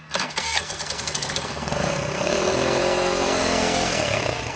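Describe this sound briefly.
Baotian 50cc four-stroke scooter engine: a few clicks.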